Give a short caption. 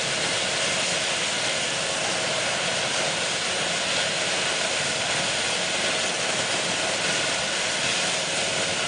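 Eurocopter EC135 helicopter running on the ground with its rotors turning. The twin turbine engines give a steady whine with several held tones over a constant rush of rotor noise.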